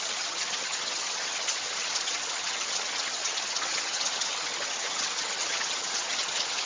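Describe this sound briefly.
Steady rain falling: a dense, even hiss of countless drops, brightest in the high end, unchanging throughout.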